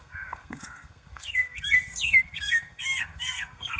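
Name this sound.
bird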